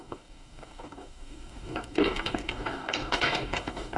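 Screwdriver turning screws out of a plastic headlamp housing, with small scratchy clicks, then a sharp knock about two seconds in followed by a scatter of light plastic clicks and rattles as the housing is handled.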